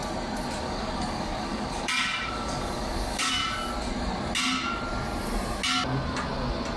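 Hammer striking a small metal part on the floor, four blows about a second and a quarter apart, each with a short metallic ring.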